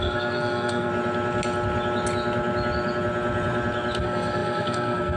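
Steady electrical hum, with a few light metallic clicks as motorcycle clutch parts (springs and pressure plate) are handled and set in place.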